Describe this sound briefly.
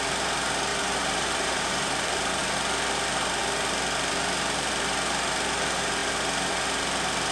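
16 mm film projector running: a steady, unchanging mechanical whir from its motor and film transport.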